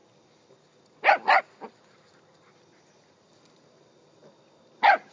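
Dog barking: two sharp barks about a second in, a fainter one just after, and two more near the end.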